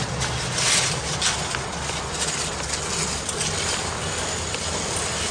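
Light footsteps and scattered soft taps on pavement over a low, steady hum.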